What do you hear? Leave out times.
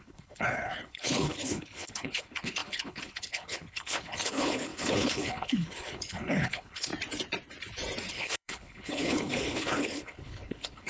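Slurping of hot and sour sweet potato glass noodles (suanla fen) eaten from cups with chopsticks, in a run of short, irregular slurps.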